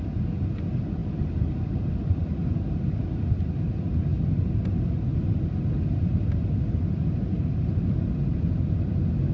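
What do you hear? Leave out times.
Steady low rumble inside an airliner cabin on its landing approach: engine and airflow noise heard from a window seat.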